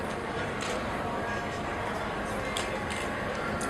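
Steady low room noise between answers, with faint background voices.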